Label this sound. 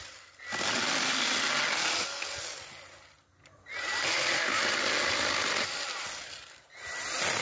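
chainsaw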